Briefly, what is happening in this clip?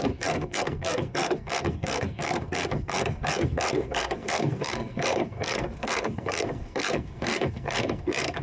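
Hand ratchet wrench clicking as it is swung back and forth to drive in a bumper fastener.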